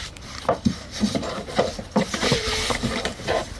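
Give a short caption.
Thin wooden rolling pin rolling out flatbread dough on a round wooden board: uneven rubbing of wood.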